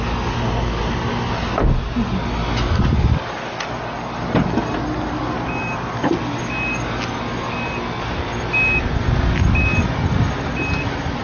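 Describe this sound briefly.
Car sounds.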